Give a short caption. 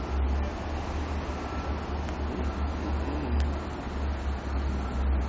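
City street traffic: a steady low engine rumble from idling and passing vehicles.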